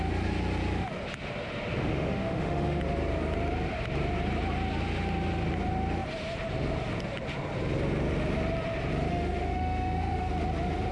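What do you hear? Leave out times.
Sodi SR4 kart's Honda GX270 single-cylinder four-stroke engine, heard on board, revving up slowly along the straights.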